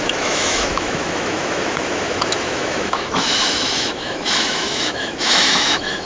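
Chopsticks clicking sharply against a plate a few times. Then, from about halfway through, a run of repeated noisy slurps and sniffs from eating a steamed fish.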